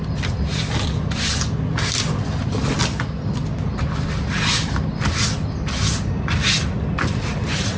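A damp cloth rubbing along banana leaves: a run of short, rustling swishes, about two a second and unevenly spaced, over a steady low hum.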